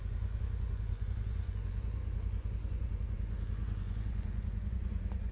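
Off-road vehicle engine running steadily at an even, low pitch, its firing pulses coming fast and regular.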